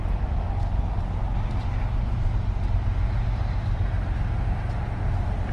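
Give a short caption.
Roadside ambience picked up by a camera carried while walking.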